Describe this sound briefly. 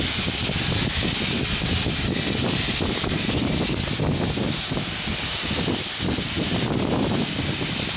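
Steady hiss of grit blasting on a nearby boat.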